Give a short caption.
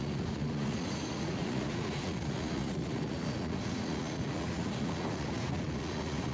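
Loaded coal hopper cars rolling past on curved track: a steady rumble of steel wheels on rail with clickety-clack, and brief faint high wheel squeals a couple of times.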